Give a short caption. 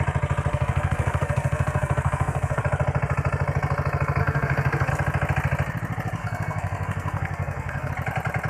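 Walk-behind power tiller's engine running steadily with a fast, even chugging while its rotary tiller works the soil.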